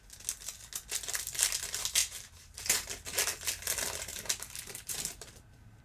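Foil wrapper of a trading-card pack crinkling in the hands as it is opened, a dense irregular crackle that stops near the end.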